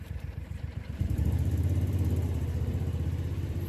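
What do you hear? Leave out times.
Vehicle engine running at an even pace.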